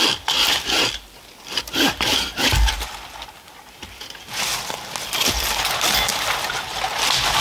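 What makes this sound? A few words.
saw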